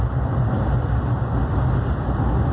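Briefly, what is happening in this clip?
Interior running noise of an AREX 1000 series electric train at speed.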